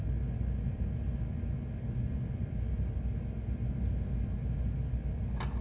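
Steady low background rumble, with a sharp click near the end as a small battery is pushed into a tiny whoop drone.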